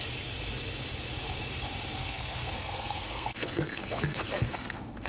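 Kitchen faucet running a steady stream of water into a mason jar of dirt, filling it. The water stops about three and a half seconds in, followed by a few light knocks.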